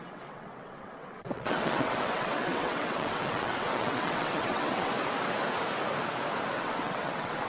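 Steady rushing noise of strong wind and a distant jet airliner's engines during a crosswind landing. The sound cuts abruptly to a louder, brighter rush a little under one and a half seconds in.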